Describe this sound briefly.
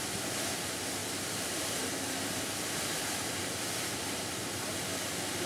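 Steady rushing noise of wind and water past a riverboat under way, with a low steady hum beneath it.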